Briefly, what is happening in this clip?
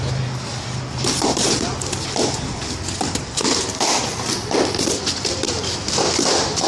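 Escrima sticks clacking together in a string of sharp, irregular strikes, with crowd voices and shouts underneath.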